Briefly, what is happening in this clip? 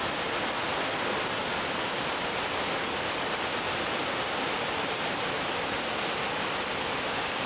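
Steady rush of a tall waterfall pouring down a rock face into a rocky plunge pool.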